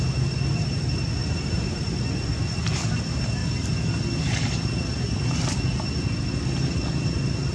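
Steady low outdoor background rumble, with a faint constant high-pitched tone over it and a few brief faint chirps or clicks between about three and six seconds in.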